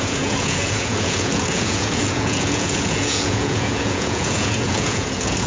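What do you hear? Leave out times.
Green minibus driving along a road, heard from inside the passenger cabin: a steady low engine hum with road noise. A few short rattles or knocks from the cabin.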